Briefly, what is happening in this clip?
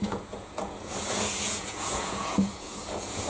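A rubber door seal being worked by hand onto the metal rim of a front-loading washing machine's door opening: scattered clicks and soft knocks.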